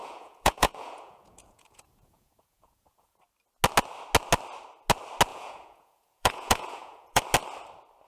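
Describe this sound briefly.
Tanfoglio Stock 2 pistol firing fast pairs and strings of shots, each with a short echo, broken by short pauses and two brief silent gaps.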